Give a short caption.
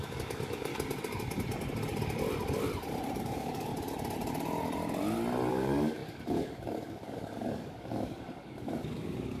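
XN 150 Enduro dirt bike's 150cc two-stroke engine being ridden and revved. Several times its pitch climbs in quick steps and drops back as it accelerates up through the gears.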